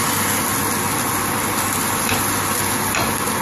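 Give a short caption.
Chickpea and vegetable stir-fry sizzling steadily in a frying pan while a spatula stirs it, knocking against the pan now and then.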